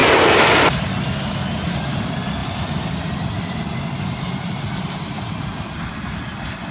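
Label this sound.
train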